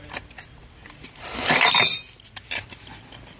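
Hands handling a plastic manual grommet press and its spacer: a few light clicks, then a brief jingling rattle about two seconds in.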